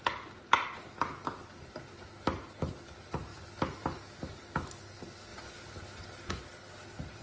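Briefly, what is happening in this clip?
Wooden spoon knocking and scraping against a metal saucepan while cherry tomatoes are stirred and pressed in hot chicken stock, over a faint sizzle from the pan on high heat. A few faint taps come first.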